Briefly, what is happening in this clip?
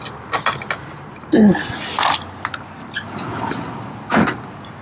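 Handling and movement noises.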